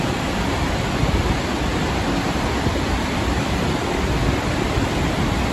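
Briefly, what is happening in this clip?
Snoqualmie Falls and the river below it: a steady, even rush of falling and churning water.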